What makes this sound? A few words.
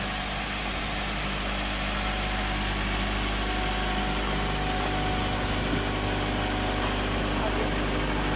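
engine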